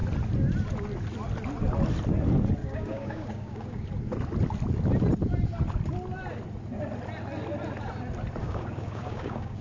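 Wind buffeting the microphone in uneven gusts, with faint chatter of onlookers underneath.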